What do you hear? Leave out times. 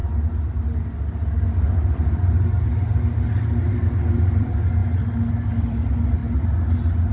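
Union Pacific diesel freight locomotives passing close by, their engines running with a loud, steady low drone.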